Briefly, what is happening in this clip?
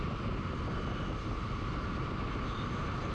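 Steady, loud road traffic noise of vehicle engines and tyres.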